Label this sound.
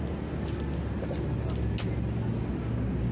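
vehicle engine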